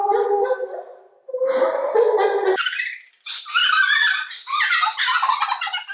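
Young women's voices: first a low, drawn-out vocal sound that cuts off suddenly about three seconds in, then high-pitched shrieks and laughter as a raw egg is broken over one girl's head.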